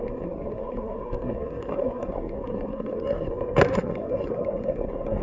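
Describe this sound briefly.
Steady wind and road rumble picked up by a camera mounted on a moving bicycle, with a constant hum running under it. A few sharp knocks from bumps in the road.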